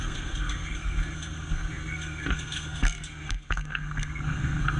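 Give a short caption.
Fire engine-tanker's diesel engine running steadily under road load, heard from inside the cab.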